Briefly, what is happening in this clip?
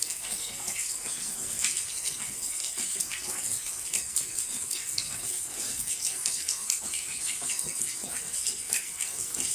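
Steady rain falling, a constant hiss full of fine pattering drops.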